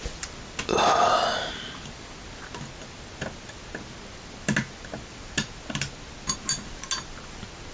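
Snap-ring pliers working the snap ring out of the head of a vintage S-K made Kraeuter 3/8" drive ratchet: a short metallic scrape about half a second in, then a scatter of small sharp metal clicks in the second half.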